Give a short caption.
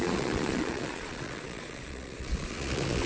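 Small waves breaking and washing up a beach.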